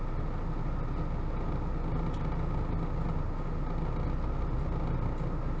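Steady low rumble with a light hiss, unchanging throughout, with no distinct events: background room noise.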